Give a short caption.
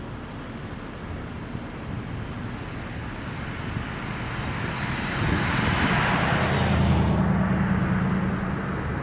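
Road vehicles passing close by.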